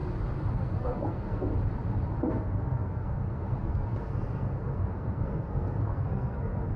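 Passenger train rolling along a station platform, heard from the coach: a steady rumble of wheels and running noise, with one brief sharp sound about two and a half seconds in.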